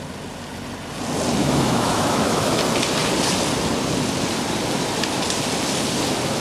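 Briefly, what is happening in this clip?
Heavy rain setting in.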